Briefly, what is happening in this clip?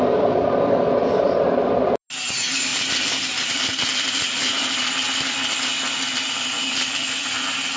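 LG front-loading washing machine running with water and suds in the drum, a steady drone.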